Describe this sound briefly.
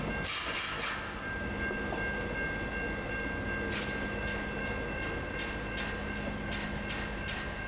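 Electric suburban train pulling away, its traction motors whining in a rising pitch as it gathers speed. After a break, an X'Trapolis electric train runs in with a steady hum, its wheels clicking over rail joints and points.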